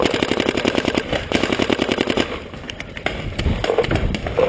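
Proto Rail electropneumatic paintball marker firing rapid strings of shots, about a dozen a second: one string lasting just over a second, then a second string after a short pause, followed by fainter scattered pops.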